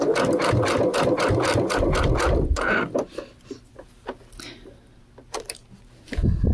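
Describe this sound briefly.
Brother computerized sewing machine with a dual-feed foot stitching binding onto a quilt, running in five short runs of rapid, even needle strokes with brief pauses between them as the fabric is guided along.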